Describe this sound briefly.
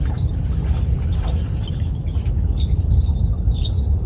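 Water splashing and dripping at a rocky shoreline, in scattered small ticks, over a steady low rumble of wind on the microphone.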